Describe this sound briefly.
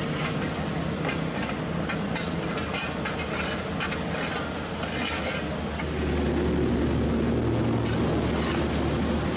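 CAT 226B skid steer loader running under load with its rotary broom sweeper attachment spinning, brushing grit off the road surface. A steady diesel and hydraulic drone sits under a gritty brushing noise, with a thin high-pitched squeal over the top.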